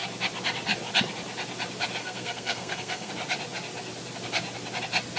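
Small dog panting in quick, faint breaths, about four a second, from the exertion of humping a plush toy.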